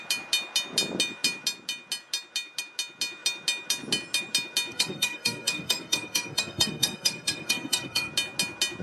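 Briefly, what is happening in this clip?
Approaching diesel freight train led by a CN EMD SD75I locomotive.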